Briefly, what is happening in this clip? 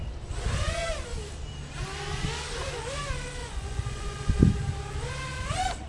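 Racing quadcopter's brushless motors and propellers whining as it hovers on a 3S lipo, the pitch rising and falling as the throttle is worked.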